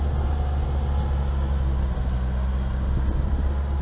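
Kubota tractor's diesel engine running at a steady speed: a constant, loud low drone.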